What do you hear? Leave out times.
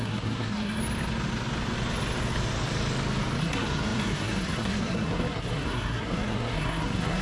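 Steady low rumble of motor vehicle noise.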